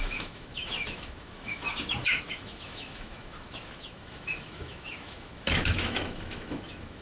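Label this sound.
chicken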